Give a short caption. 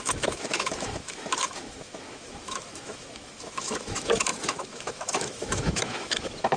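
Sped-up sound of hands working a wiring harness and plastic injector connectors around an engine: scattered clicks, light knocks and rustling.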